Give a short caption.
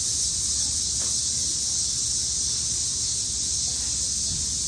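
Steady high-pitched chorus of insects over a low rumble, with a few faint scratches as a puppy paws and noses into sand.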